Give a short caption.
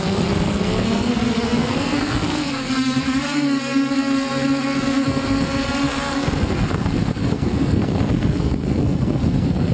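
Multirotor drone's electric motors and propellers whining.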